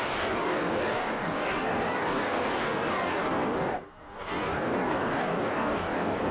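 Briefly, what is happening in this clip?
Wind rushing over the microphone of a skier's head-worn camera during a downhill run: a loud, constant roar of buffeting.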